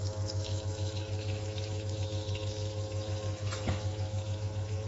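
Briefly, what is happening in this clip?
12-volt drip-irrigation pump running with a faint steady hum, while water trickles from a small drip tube into the soil.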